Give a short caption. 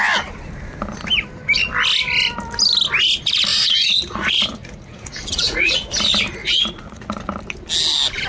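A flock of house crows cawing over food: harsh, short calls from many birds, overlapping and following one another in quick succession.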